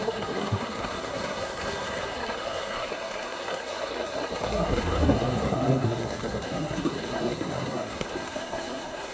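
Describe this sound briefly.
Scuba diver breathing through a regulator underwater.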